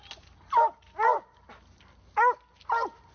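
Treeing Walker coonhound barking treed at the base of a tree: about six short, loud barks at uneven intervals. This is the hound's locate bark, announcing that game has been treed.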